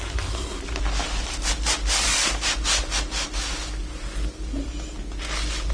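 Large calligraphy brush loaded with ink, scrubbed and dragged across paper: a series of quick scratchy swishes of the bristles. They are densest and loudest from about one and a half to four seconds in, with one more stroke near the end.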